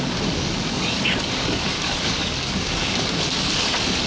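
Heavy rain beating on a car's roof and windshield, heard from inside the cabin: a steady, dense rush, strongest in the low end.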